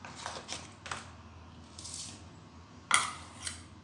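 A steel spoon clinking and scraping against stainless-steel bowls in a run of light clinks, with one sharp, loud clink about three seconds in.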